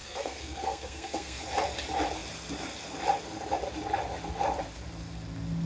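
Metal spatula scraping and stirring around a wok of sizzling sugar and pounded aromatics in irregular strokes, as the sugar is caramelised until it darkens for a braising sauce.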